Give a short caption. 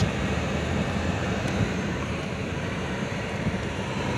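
A car's engine and running gear making a steady low rumble, heard from inside the cabin.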